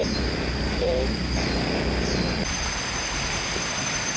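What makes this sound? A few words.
kingfisher chick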